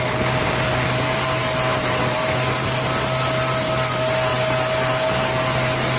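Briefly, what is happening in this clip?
Air-powered dual-action polisher with a small pad running, buffing metal polish into an aluminum wheel: a steady pitched whine over a hiss.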